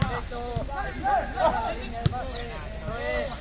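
Footballs kicked back and forth in a passing drill: several sharp thuds of boot on ball at irregular intervals, over players' shouts and calls.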